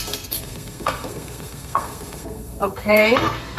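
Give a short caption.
Kitchen utensils and a plate clinking and knocking on a countertop.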